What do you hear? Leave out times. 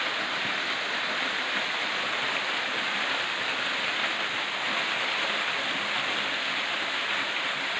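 A small waterfall pouring through a narrow rock opening into a cave and splashing onto the rocks below: a steady, even rush of falling water.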